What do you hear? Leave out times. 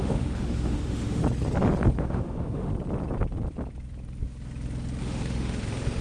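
Small motorboat's engine running steadily as the boat moves at speed.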